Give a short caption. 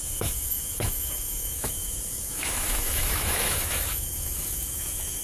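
Hands rustling leaves and sticks and stirring the water of a small stream while clearing debris.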